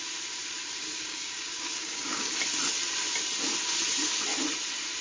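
Onion, tomato and ginger-garlic masala sizzling in hot oil in a pan as it is stirred with a slotted metal spatula, at the bhuna stage of frying the masala; the sizzle grows louder about halfway through.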